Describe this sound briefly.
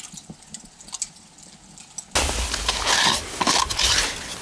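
A spoon scraping and clicking in a plastic tub of powdered drink mix as it is scooped out, in many short irregular ticks and scrapes.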